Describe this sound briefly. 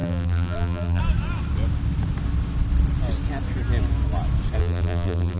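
Indistinct distant voices from players and onlookers over a steady low rumble.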